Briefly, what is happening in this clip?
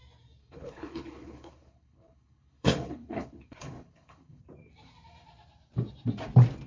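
Goats bleating several times.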